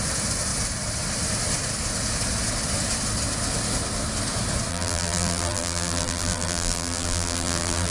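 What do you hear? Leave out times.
CLAAS Lexion 530 combine harvester running at working speed while cutting a standing oilseed crop (camelina): a steady, loud drone of its diesel engine and threshing machinery.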